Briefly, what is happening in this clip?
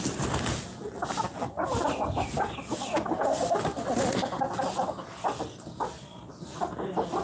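A flock of desi chickens clucking on and off, several birds at once, with short quieter spells between bouts.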